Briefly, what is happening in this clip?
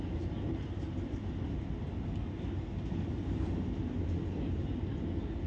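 Steady low rumble of a moving passenger train, heard from inside the Argo Parahyangan's panoramic carriage.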